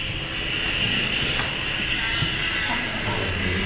Museen Dahlem, Berlin, Germany - steps hearer
Berlin, Deutschland, European Union, 19 May 2013, ~16:00